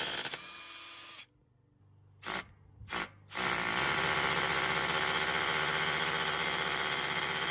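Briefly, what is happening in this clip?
Ryobi 18V cordless SDS rotary hammer drill in hammer mode boring into brick. There are three long runs of drilling.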